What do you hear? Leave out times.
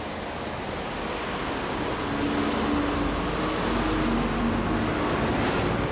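Yamaha Cygnus-X 125 scooter's single-cylinder four-stroke engine running through an aftermarket HPM exhaust.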